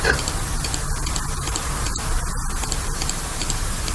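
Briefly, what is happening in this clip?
Steady hiss and low hum of an open microphone, with faint ticking.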